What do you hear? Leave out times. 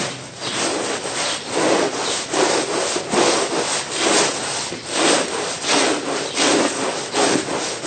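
Stiff plastic-bristled push broom scrubbing a soapy, wet rug on concrete in quick, steady back-and-forth strokes, each a wet rasping brush sound.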